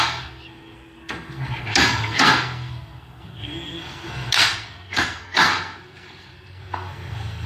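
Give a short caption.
Slide hammer dent puller fixed to a dent in a car's sheet-metal panel, its weight slammed against the stop in about seven sharp knocks, mostly in quick pairs, pulling the dent out.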